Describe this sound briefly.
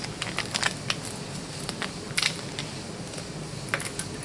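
Metal timing chain for a 2007 Mini Cooper S clinking against its plastic guides as it is handled and set into the guide cassette: scattered light clicks at uneven gaps.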